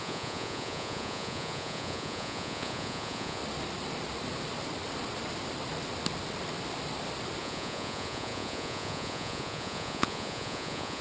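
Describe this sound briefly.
Steady rushing of a waterfall and river tumbling over rocks, with a few sharp ticks now and then.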